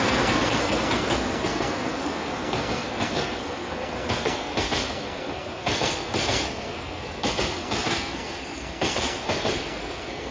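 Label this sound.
freight train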